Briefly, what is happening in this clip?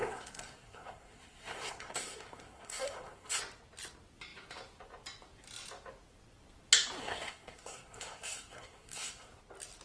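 Hand ratchet clicking, with scattered metallic clinks and scrapes, as Allen bolts are backed out of a motorcycle's upper motor mount.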